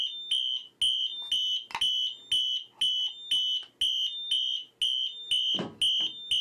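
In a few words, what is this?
fire alarm horn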